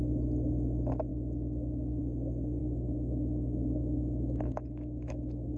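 Steady low electrical hum of aquarium equipment heard through the tank water. A few sharp clicks come about half a second in and several more in the last two seconds.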